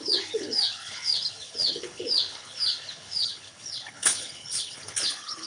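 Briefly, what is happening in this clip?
Baby chicken chicks peeping.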